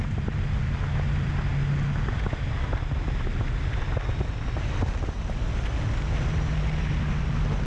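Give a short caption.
Yamaha FJR sport-tourer's inline-four engine running at road speed under heavy wind rush on the microphone.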